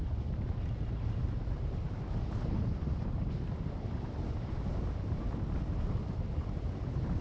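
Wind buffeting the microphone of a camera on a moving bicycle: a steady low rumble.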